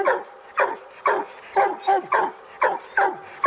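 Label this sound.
dog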